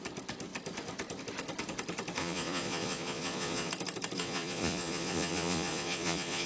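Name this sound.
Stirling engine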